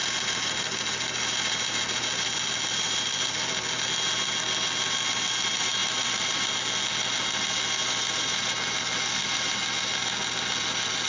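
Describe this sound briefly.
Bench bandsaw running steadily while cutting a pine board, its motor hum and high blade tone unbroken.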